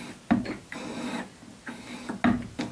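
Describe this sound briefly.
Hand-fed shaping strokes with a milling machine's quill.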